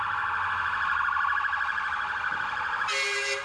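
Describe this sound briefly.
Fire service vehicle sirens.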